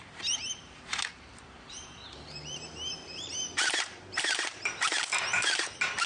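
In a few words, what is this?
gel blaster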